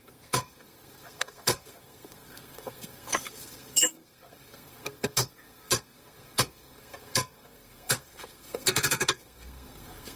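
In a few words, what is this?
hammer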